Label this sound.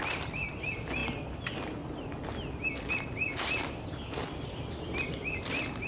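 bird song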